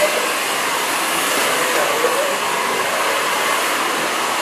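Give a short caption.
Steady, unbroken rushing noise of blown air from a motor-driven blower, with faint voices beneath it.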